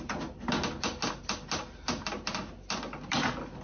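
Irregular clicks and knocks, several a second, from a screwdriver and hands working the plastic control fascia of a Baxi Duotec boiler as it is unscrewed and pulled down. The loudest knock comes about three seconds in.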